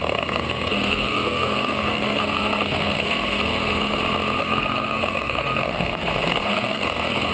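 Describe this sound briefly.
Quarter midget race car's small single-cylinder engine running hard and close, heard from a camera mounted on the car. Its pitch rises and falls a little as the car goes round the track.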